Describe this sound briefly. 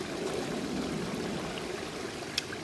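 A small rocky forest creek running, a steady rush and trickle of water.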